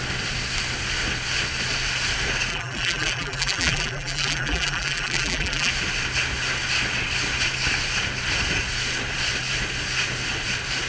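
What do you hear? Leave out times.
A motorboat's engine running steadily under a hiss of wind and water rushing past the hull.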